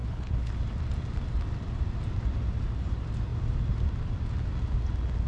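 Steady rain falling, with a heavy low rumble underneath.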